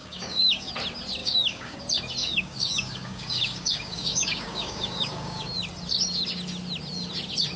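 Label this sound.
birds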